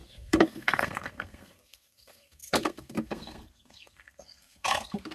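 Chickens clucking in short separate bursts, with a longer stretch of rough noise near the end.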